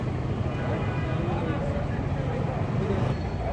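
Street traffic: a steady hum of car engines idling in a jam, with people talking in the background.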